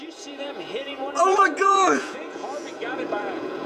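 Excited voices from a NASCAR race on television, loudest about one and a half seconds in, with a low steady race-car engine drone underneath near the end.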